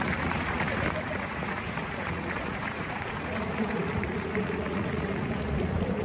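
A large stadium crowd clapping, a dense patter of many hands, strongest in the first few seconds. An echoing public-address voice carries over the clapping.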